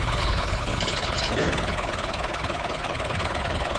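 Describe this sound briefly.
Tractor engine running steadily with a low knocking chug.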